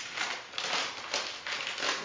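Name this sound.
tissue paper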